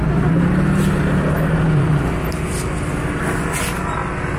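Street traffic noise with a vehicle's low engine hum that stops about two seconds in, and a few faint crinkles of a plastic bag as watermelon is bagged.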